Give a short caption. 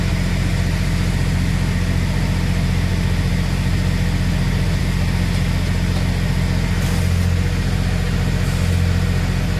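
An engine runs steadily with a low hum.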